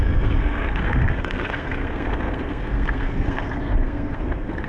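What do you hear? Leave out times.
Wind buffeting a chest-mounted GoPro's microphone while riding a bicycle, a steady rumbling rush.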